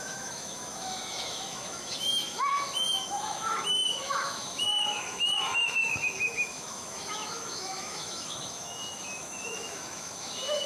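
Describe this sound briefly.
Kedasih, a Cacomantis cuckoo, singing: a series of clear whistled notes, ending in a quick run that falls slightly in pitch.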